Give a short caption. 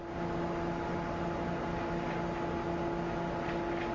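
A steady engine hum under a constant rushing hiss of floodwater and rain.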